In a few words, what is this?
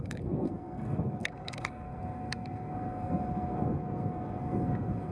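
boat engine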